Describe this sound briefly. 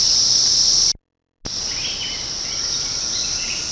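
Steady, high-pitched drone of insects in summer woodland, with birds calling over it.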